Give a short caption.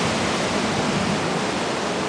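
Steady rushing noise of a severe thunderstorm's wind and rain in the trees, even and without any distinct crack or thump, easing slightly in level.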